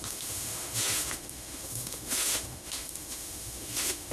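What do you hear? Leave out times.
Thick green slime being kneaded, poked and stretched by hand: irregular sticky pops, crackles and tearing sounds.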